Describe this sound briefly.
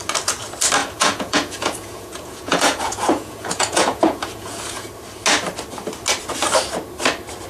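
Irregular sharp plastic clicks and knocks from handling an APC Back-UPS Pro battery backup unit while refitting its battery side cover.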